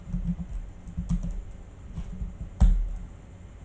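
Typing on a computer keyboard: irregular keystrokes, with one louder key strike about three seconds in.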